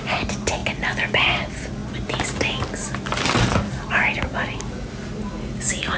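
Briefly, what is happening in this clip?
A woman whispering in a small room, with two sharp knocks.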